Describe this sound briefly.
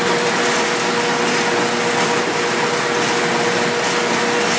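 Ring rolling mill running steadily as it rolls a red-hot steel ring: a loud, even mechanical drone with a steady hum tone through it and no hammer blows.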